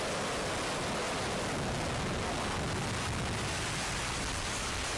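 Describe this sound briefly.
Explosive demolition of a concrete power-station cooling tower.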